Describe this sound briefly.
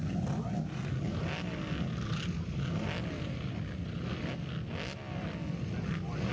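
A pack of twin-cylinder flat-track race motorcycles idling and being revved on the starting line, with sharp blips of the throttle. In the later part the engines rise and fall in pitch under hard acceleration as the pack gets away.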